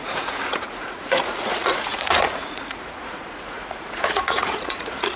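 A plastic bag rustling and crinkling, with scattered small clicks and taps as things are handled out of it.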